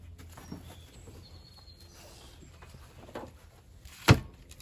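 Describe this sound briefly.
Split oak firewood knocking as pieces are set onto a stack in a steel-caged IBC tote.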